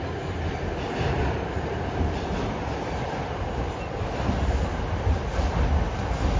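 An R46 New York City subway train running along the track, heard from inside the car: a steady loud rumble with the clatter of the wheels over the rails.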